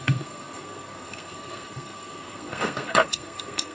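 Light metallic clicks and clinks from handling the fly-tying vise and its tools: one sharp click about a quarter second in and a small cluster around three seconds, over a faint steady hum.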